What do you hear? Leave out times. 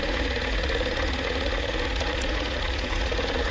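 Narrow-gauge home-movie film projector running: a steady, even mechanical clatter over a low hum.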